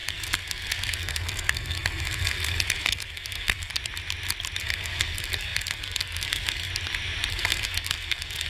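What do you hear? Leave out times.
Rain striking a GoPro Hero4 camera on a moving scooter, heard as dense, irregular ticks over a steady rush of wind and spray from the wet road.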